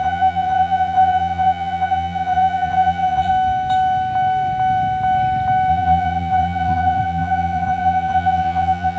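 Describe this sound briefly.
Railway level-crossing warning alarm sounding.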